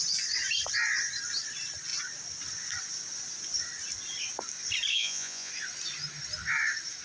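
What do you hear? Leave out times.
Birds chirping: many short, scattered calls, one after another.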